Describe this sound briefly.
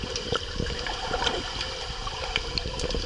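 Pool water heard from a camera held underwater: a steady gurgling, bubbling wash stirred up by a swimmer kicking, broken by scattered clicks and knocks.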